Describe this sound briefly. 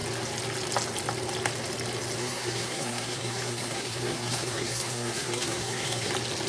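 Onion and pork sizzling in oil in a nonstick frying pan, with scattered light clicks from a wooden spatula stirring against the pan, over a steady low hum.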